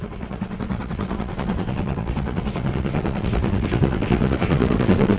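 GWR 4200 Class 2-8-0 tank engine 4270 approaching under steam, its exhaust beats coming in a quick, even rhythm and growing steadily louder as it nears.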